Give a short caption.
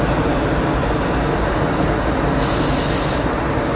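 Panama Canal electric towing locomotive (mule) running along its track beside the ship, a steady rumbling mechanical noise.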